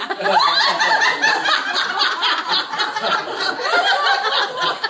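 A small group of people laughing and chuckling, several voices overlapping.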